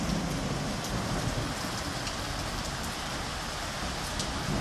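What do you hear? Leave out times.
Heavy rain pouring down with a steady hiss, and thunder rumbling low.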